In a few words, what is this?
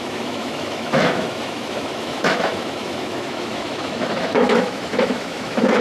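knocks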